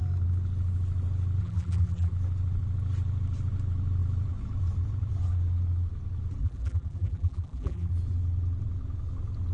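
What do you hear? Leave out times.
Small kicker outboard motor running with a steady low rumble.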